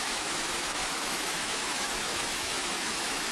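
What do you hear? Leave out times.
Williamsport Falls, a 90-foot waterfall, pouring onto limestone: a steady, even rush of falling water.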